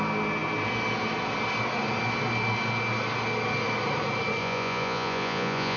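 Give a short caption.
Kirby upright vacuum cleaner running steadily as it is pushed over carpet.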